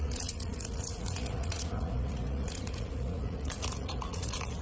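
Thin plastic wrapper crinkling and crackling in a run of small rustles as it is worked off a piece of modelling clay.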